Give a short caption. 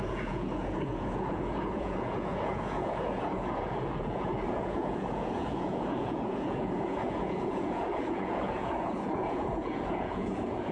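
CAF FE-07 metro train running at speed, heard from inside the driver's cab: a loud, steady rumble of steel wheels on the rails.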